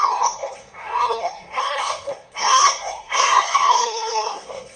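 A baby fussing and crying in a string of short wails that bend up and down in pitch. The fullest cry comes past the middle.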